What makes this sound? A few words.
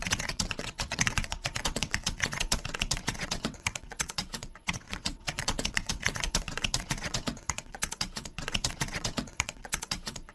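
keyboard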